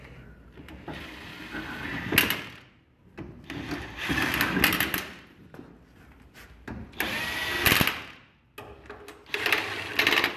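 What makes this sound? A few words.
impact wrench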